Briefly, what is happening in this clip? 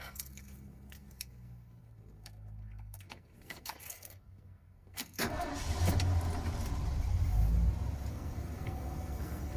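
Ford 302 (5.0-litre) V8 in a Ford Econoline van: a few clicks and key jingles.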